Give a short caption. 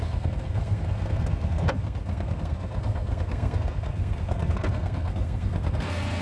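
Mini dump truck's small engine running at idle with a steady low throb, with two sharp clicks as the PTO and hydraulic levers in the cab are worked.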